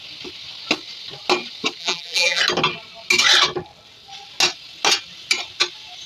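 Metal spatula scraping and knocking against a metal kadai while stirring and breaking up softened pineapple pieces. It makes a series of sharp clicks and scrapes, busiest in the middle, over a faint steady hiss.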